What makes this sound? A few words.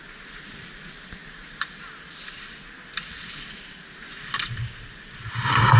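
skis on snow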